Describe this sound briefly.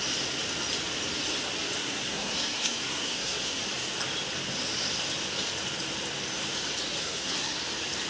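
Steady rainfall, an even hiss with scattered drips. A few bird chirps come through now and then.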